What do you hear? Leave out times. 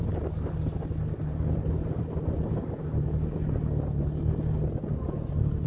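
Snowmobile engine running at a steady cruising speed, with wind noise on the microphone.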